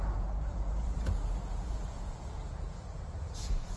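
Low, steady background rumble with faint hiss, fading slightly, and one light click about a second in.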